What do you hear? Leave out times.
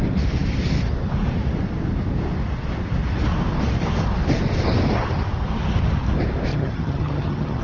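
Airflow in paraglider flight buffeting the camera's microphone: a steady, loud rumbling wind noise with brief gusty swells.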